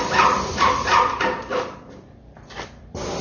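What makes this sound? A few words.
paint sprayer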